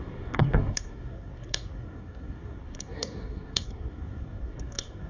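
SMK JB52 push-button latching power switch clicking as its spring-loaded plunger is pressed to latch and then released, repeatedly: a string of short, sharp clicks, several in quick pairs.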